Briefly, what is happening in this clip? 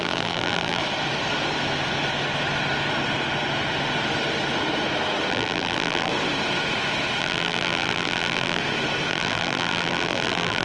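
McDonnell Douglas DC-8 freighter's four jet engines running at taxi power as it rolls past: a steady rushing jet noise with a few thin, steady high whining tones.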